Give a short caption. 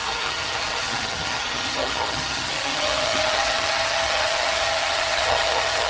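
Cordless drill spinning a 1969 VW Beetle speedometer through its cable input, running steadily.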